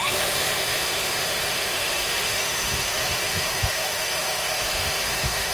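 Electric drill spinning up and then running steadily under load as its bit drills down through a broken-off steel bolt in an engine's cylinder head.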